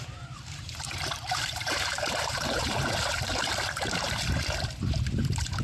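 Hands groping through mud and shallow water, with irregular sloshing, splashing and squelching that grows louder about one and a half seconds in.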